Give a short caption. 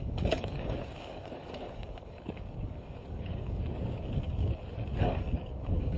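Specialized Big Hit downhill mountain bike descending a dry dirt and rock trail, heard from a helmet-mounted camera: a rough rumble of wind on the microphone and tyres rolling over dirt and stones that swells and dips, broken by sharp knocks and rattles as the bike hits rocks.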